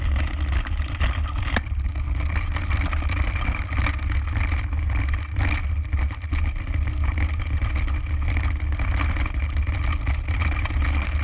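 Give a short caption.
Mountain bike running fast down a rocky, gravelly trail, heard from a chest-mounted action camera. A steady, heavy wind rumble on the microphone runs over the crunch of tyres on loose stones and the rattle of the bike.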